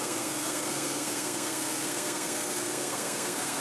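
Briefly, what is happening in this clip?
Blanchard 22K-42 rotary surface grinder running its rotary magnetic chuck table through a couple of table speeds.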